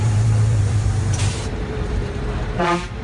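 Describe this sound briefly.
Scania 111 truck's 11-litre straight-six diesel engine running under way, heard from inside the cab as a steady low rumble.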